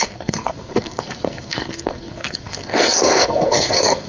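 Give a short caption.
Close-miked eating of chili-sauced salmon head.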